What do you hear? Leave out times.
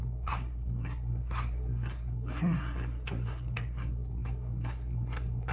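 Close-miked crunchy chewing of pickled yellow radish (takuan).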